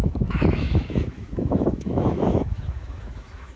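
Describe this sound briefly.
Wind buffeting the microphone in gusts: a rumbling rush that swells and drops.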